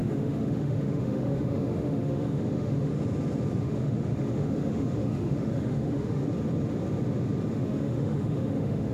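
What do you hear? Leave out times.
Steady engine and rushing-air noise inside the passenger cabin of a jet airliner climbing after takeoff, deep and even throughout.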